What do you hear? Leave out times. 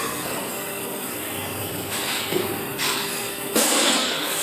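Sunbun SK 140T servo-motor plastic injection molding machine running its paint-bucket molding cycle: a steady mechanical hum with faint tones, broken several times by loud bursts of hissing air.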